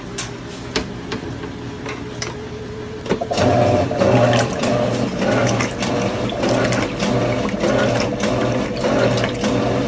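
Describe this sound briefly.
Electrolux LTR12 top-loading washing machine agitating a load of clothes in water.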